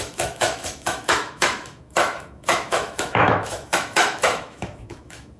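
Tarot cards being shuffled by hand: a quick run of short papery strokes, about four a second, the loudest about three seconds in.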